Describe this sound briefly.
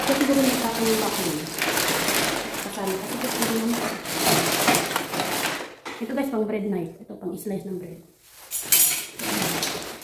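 Rustling of a black plastic bin bag and light clatter of kitchen utensils being rummaged through and pulled out, under a voice talking on and off.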